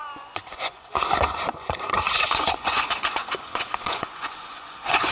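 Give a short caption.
Tandem paraglider take-off.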